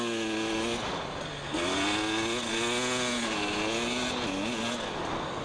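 KTM 300 EXC single-cylinder two-stroke dirt bike engine under way in sand, its pitch rising and falling again and again as it revs up and down, with brief drops at about a second in and near the end.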